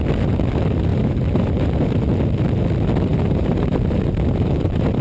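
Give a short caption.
Steady wind rush on the microphone mixed with a motorcycle's engine and road noise while cruising, an even low rumble that doesn't change.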